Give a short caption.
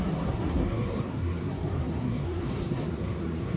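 Automatic spray painting machine and its booth running.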